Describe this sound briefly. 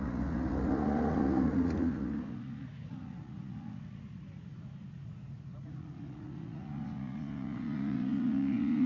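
Peugeot 106 Rallye's four-cylinder petrol engine revving hard as the car is driven through a cone slalom. The pitch climbs and drops again and again with each shift and lift.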